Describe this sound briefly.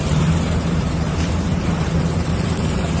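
Steady low drone of a boat engine from the river ferry approaching across the water.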